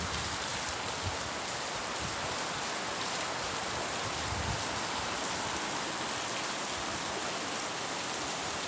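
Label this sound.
rain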